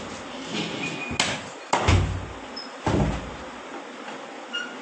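A heavy cleaver blade chopping into a large river fish on the floor: three hard strikes, the last two landing with a dull, heavy thud.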